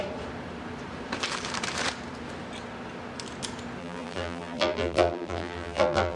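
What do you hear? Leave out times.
Metal clicks and clatter of a thin aluminium bracket and Cleco temporary fasteners being handled and fitted.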